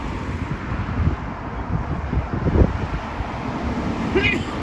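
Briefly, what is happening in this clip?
Wind buffeting the microphone in irregular low rumbling gusts, over the sound of car traffic on the road alongside.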